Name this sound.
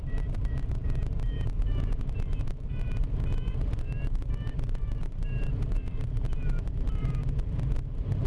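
variometer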